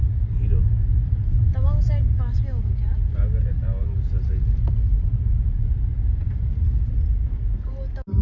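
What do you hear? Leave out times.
Steady low rumble of a car driving on a rough dirt road, heard from inside the cabin.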